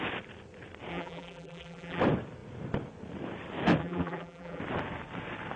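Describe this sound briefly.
Rough rumbling noise on a police car's dash-cam audio, broken by several sudden muffled thumps.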